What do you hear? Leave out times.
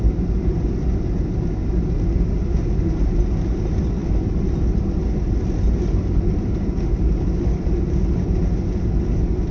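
Boeing airliner rolling out on the runway after touchdown, heard from inside the cabin: a loud, steady low rumble of engines and wheels that slowly eases as the plane slows.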